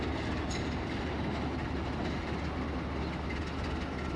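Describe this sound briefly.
Locomotive-hauled train rolling along the track, with wheels on the rails, growing fainter as it moves away.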